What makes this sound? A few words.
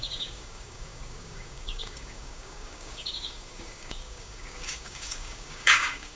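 garden ambience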